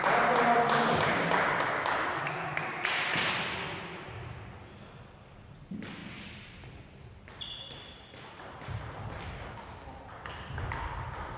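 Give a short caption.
Table tennis balls giving scattered sharp clicks with short high pings in an echoing sports hall, under a background of voices between rallies.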